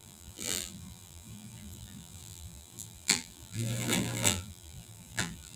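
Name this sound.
sewing machine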